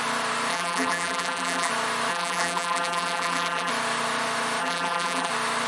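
Portable generator engine running at a steady speed, a constant drone.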